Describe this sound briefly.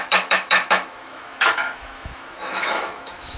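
Chipping hammer rapping flux-core weld slag off a steel bracket.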